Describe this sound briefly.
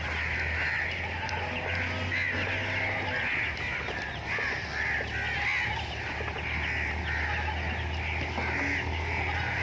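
Many birds calling and chattering at once, a steady high twittering.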